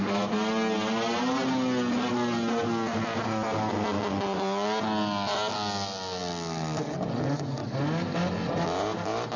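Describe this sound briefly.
Straight-piped exhausts of lowered classic Japanese cars, revved again and again as they roll past, the pitch swinging up and down with each blip of the throttle.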